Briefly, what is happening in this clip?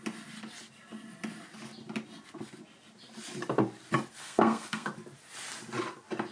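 Chisel paring shavings off a wooden spoon blank.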